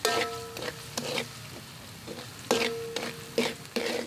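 A metal spatula stirring and scraping in a metal wok of minced garlic frying in oil, over a steady sizzle. There are two sharp knocks of spatula on wok that ring briefly, one just after the start and one a little past halfway, with lighter scrapes between.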